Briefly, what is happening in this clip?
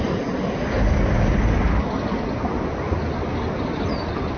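Street traffic noise from passing cars, with a low-floor streetcar running by on its tracks.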